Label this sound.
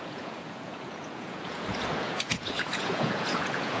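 river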